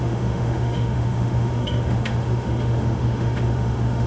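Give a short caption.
1931 Frigidaire W-5's belt-driven condensing unit running steadily with a low hum while drawing in refrigerant.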